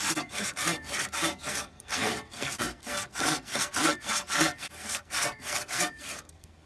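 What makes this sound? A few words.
hand saw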